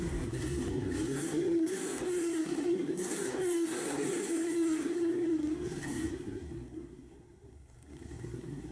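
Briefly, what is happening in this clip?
Opel Senator engine running just after starting, heard from behind at the exhaust: a steady idle.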